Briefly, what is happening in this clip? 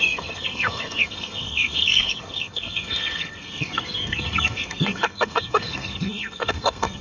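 A pen of young chickens peeping and clucking nonstop, many high, falling cheeps overlapping. A few sharp knocks stand out along the way.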